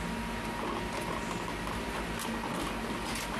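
A handful of short plastic clicks and knocks as hands press on and handle the toner cartridges and front of an open colour laser printer, mostly in the second half, over a steady low hum.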